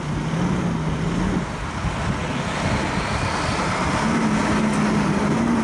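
Off-road vehicle's engine running under way, its note fading in the middle and coming back higher, over a rough rumble.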